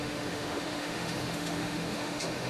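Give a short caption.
Boat engine idling with a steady low hum.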